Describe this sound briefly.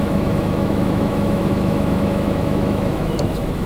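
Steady engine noise.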